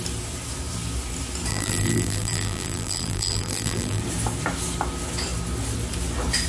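Scattered light clinks and taps of dishes and chopsticks at a dining table, over a low steady room hum.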